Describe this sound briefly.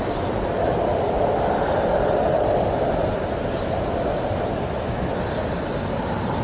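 Night ambience: a steady chorus of calling animals.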